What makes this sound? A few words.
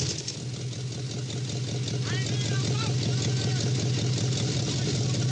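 car exhaust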